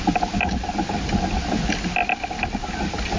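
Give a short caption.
Wind rumbling on the microphone, with water lapping and small irregular knocks against plastic kayak hulls.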